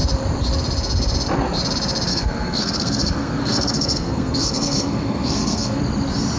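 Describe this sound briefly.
Insects chirping in the hillside vegetation.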